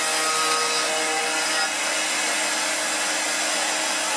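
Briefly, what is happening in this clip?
CNC router spindle running steadily, its 9 mm high-speed-steel bit spiralling down into a Douglas fir 2x4 to cut a hole. The cut runs hot enough to give off puffs of smoke.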